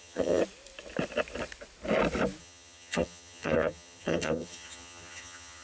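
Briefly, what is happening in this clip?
Water sloshing and splashing around a swimming spearfisher in shallow water, in irregular bursts.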